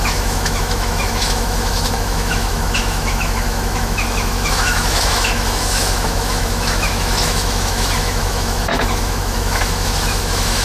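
Steady low hum under faint, scattered short high chirps, with a single sharp click about eight and a half seconds in.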